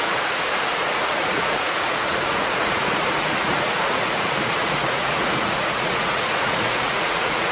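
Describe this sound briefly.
Heavy rain pouring steadily, a dense, even hiss with no separate drops or other sounds standing out.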